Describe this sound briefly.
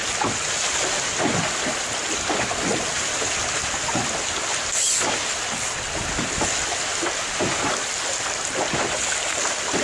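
Choppy water lapping and slapping against a small boat's hull in irregular splashes, over a steady hiss of wind on the microphone.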